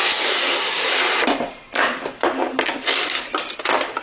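Dried herbs poured from a plastic container make a steady rustling hiss. About one and a half seconds in, glass spice jars are set down one after another in a kitchen drawer, knocking and clinking about eight times.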